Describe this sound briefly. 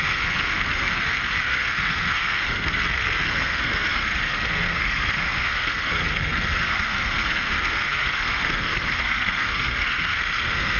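Skydiving freefall airflow rushing over a GoPro camera's microphone.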